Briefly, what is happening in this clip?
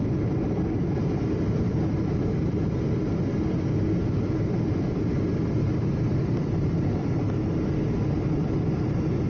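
Cabin noise of a Boeing 777-200ER on approach, heard inside the cabin beside the engine: the GE90 turbofans and rushing air make a steady loud rush with a low drone that does not change.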